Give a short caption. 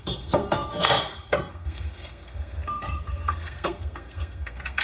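Socket ratchet clicking and metal tools clinking on the bolts of a car's front brake caliper bracket. The sharp clicks come in irregular runs over a low steady hum.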